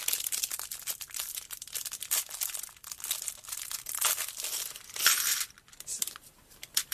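A clear plastic bag of Lego pieces crinkling as it is handled and rummaged through, with small plastic pieces clicking. The crinkling stops about six seconds in, leaving a few light clicks.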